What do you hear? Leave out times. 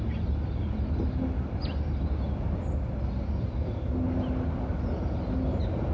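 Electric tram running along its track: a steady low rumble with motor tones that step up and down in pitch.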